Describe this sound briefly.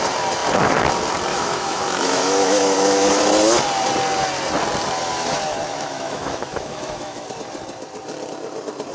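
Dirt bike engine under way on a rough trail, revving up and down through the gears with a rising pitch on each pull.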